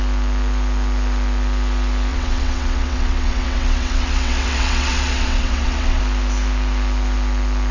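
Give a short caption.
Steady electrical mains hum with a buzz of higher overtones over it and a faint hiss, unchanging throughout.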